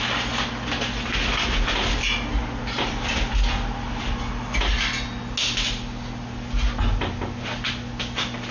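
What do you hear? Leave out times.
Hands handling and fitting water-cooling parts and zip ties onto a metal mining-rig frame: irregular clicks, clinks and rattles, with a faint steady low hum underneath.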